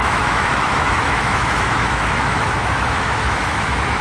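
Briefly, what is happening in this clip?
Steady noise of road traffic going by on a busy city road, a continuous hiss with a low rumble underneath.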